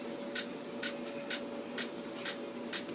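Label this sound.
clicking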